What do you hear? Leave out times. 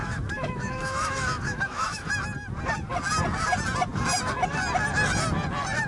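A large flock of geese honking, many overlapping calls going on without a break.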